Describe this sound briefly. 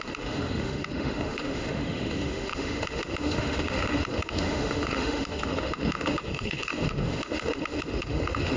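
A chest-mounted action camera knocks and rattles against its mount in fast, irregular clicks. Under the knocking is the steady low rumble of a mountain bike rolling fast down a dirt single-track trail.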